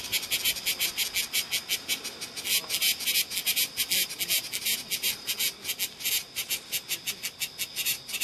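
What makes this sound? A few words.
insects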